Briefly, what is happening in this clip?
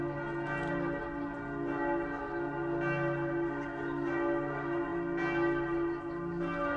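Several church bells ringing together in a steady, continuous peal, strikes overlapping without a pause.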